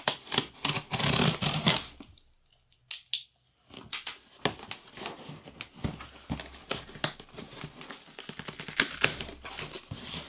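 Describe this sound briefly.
Hands opening a cardboard box and handling the packaging inside: rustling and crinkling with many scattered clicks and taps.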